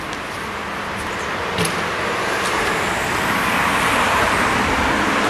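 A road vehicle approaching, its tyre and road noise growing slowly and steadily louder, with one short click about two seconds in.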